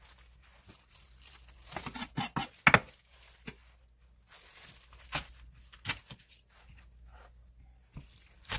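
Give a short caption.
Chef's knife cutting vegetables on a wooden cutting board: irregular knocks of the blade on the wood, with crisp slicing through shiitake mushroom, spring onion and red pepper. The strokes come unevenly.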